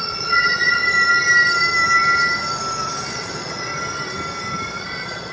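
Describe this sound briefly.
Union Pacific passenger cars rolling past close by, their steel wheels squealing in several steady high tones over the rumble of the trucks on the rails.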